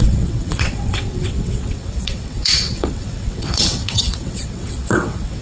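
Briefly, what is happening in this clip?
Plastic lip gloss tubes being pulled out of a cardboard makeup box and handled.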